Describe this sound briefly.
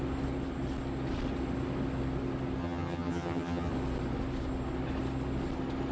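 Volvo B7TL double-decker bus heard from inside the passenger saloon: the engine cooling fan gives a steady hoover-like whine over the engine and road rumble.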